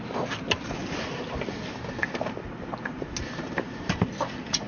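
A person eating lasagna: chewing with scattered short mouth clicks and smacks at irregular intervals.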